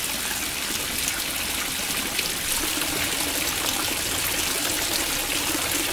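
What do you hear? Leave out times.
Fountain water splashing and trickling steadily.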